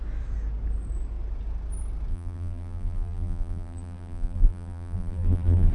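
Low rumble of cars idling while queued at a closed level crossing, with irregular low thumps growing louder near the end.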